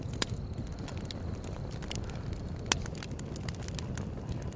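Campfire crackling, with scattered pops (the sharpest about half a second and two and a half seconds in) over a steady low rumble.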